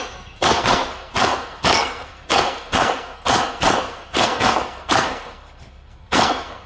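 Rapid handgun fire in a practical shooting (IPSC) course of fire: about a dozen pistol shots, many of them in quick pairs aimed at each target, with a pause of about a second near the end.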